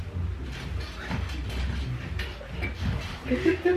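Comforter rustling and a mattress shifting as a person climbs into bed and settles under the covers, over a steady low hum.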